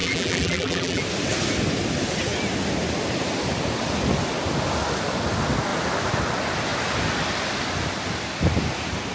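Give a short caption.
Ocean surf breaking and washing up a sandy beach, a continuous rushing wash, with wind buffeting the microphone.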